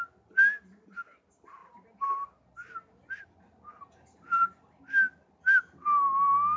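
A person whistling a tune: a run of short notes, about two a second, then one long note that slides upward near the end.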